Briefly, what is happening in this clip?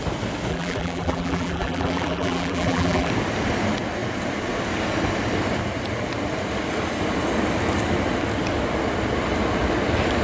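A long Class 465/466 Networker electric multiple unit running over pointwork.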